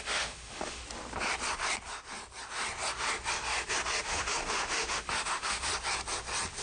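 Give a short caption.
Stiff hand brush scrubbing truck floor carpet in rapid back-and-forth strokes.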